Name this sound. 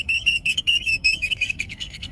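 bird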